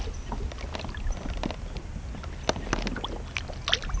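Lake water splashing and dripping at the side of a kayak as a bass is released by hand and kicks away, with a scatter of small splashes and drips that are busiest near the end, over a low steady rumble.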